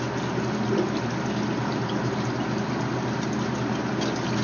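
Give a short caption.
Tap water running steadily onto a cutting board in a sink.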